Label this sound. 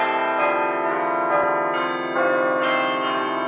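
church bell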